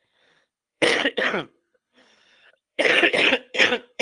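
A person coughing: two harsh coughs close together about a second in, a short breath, then another bout of coughing starting about three seconds in.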